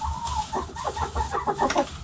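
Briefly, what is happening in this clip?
Domestic hens clucking.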